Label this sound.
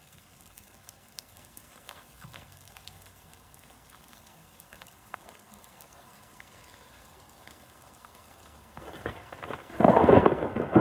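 thunder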